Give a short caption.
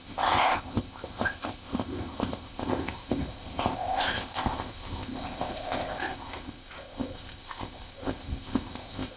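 A chorus of night insects trilling steadily at two high pitches.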